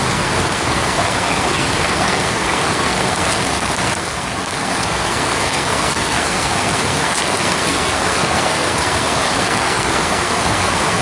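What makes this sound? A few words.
hiss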